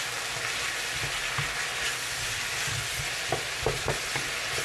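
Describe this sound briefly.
Garlic, onions and tomatoes sizzling in oil in a pan as they are stirred, with frequent short clicks and scrapes of the utensil against the pan.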